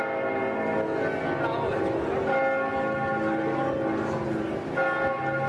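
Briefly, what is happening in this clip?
Several large church tower bells ringing together in a continuous, overlapping peal, many pitches sounding at once without a pause.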